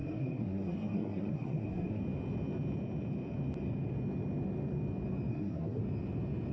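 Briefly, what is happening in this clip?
Steady in-cabin noise of a Boeing 787 Dreamliner in cruise, heard by a window seat near the GE GEnx turbofan: a loud, even low rumble of engine and airflow with a thin steady whine on top.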